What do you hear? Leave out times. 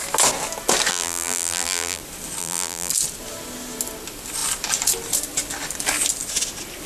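Plastic packaging of a garden cress punnet crinkling and clicking as it is handled.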